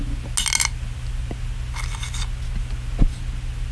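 A small ukulele saddle clattering against a perforated board: a quick run of sharp clicks with a bright ring about half a second in, then fainter clicks and a low knock near the end. Each material's click and ring is being listened to as a test of how the saddle sounds.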